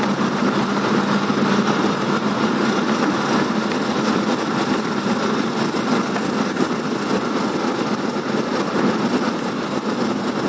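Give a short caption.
Steady running noise of a moving vehicle heard from inside it: an even rumble and rushing.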